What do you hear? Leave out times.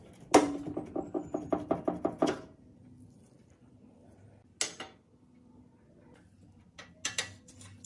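Screwdriver clicking and scraping against the rusty metal housing and screws of an Ibico comb binding machine as it is taken apart.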